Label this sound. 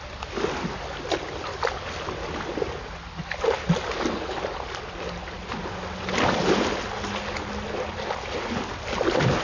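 water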